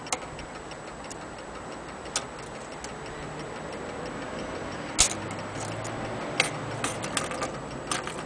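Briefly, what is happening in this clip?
German HAS (Hamburg American Clock Company) pendulum mantel clock ticking steadily, with occasional louder knocks and clicks on top.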